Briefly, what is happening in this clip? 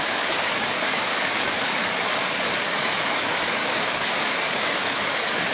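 Steady rush of river water spilling over a low concrete weir, an even hiss with no breaks or changes.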